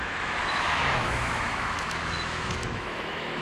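A road vehicle passing by: tyre and engine noise swells to its loudest about half a second in, then slowly fades.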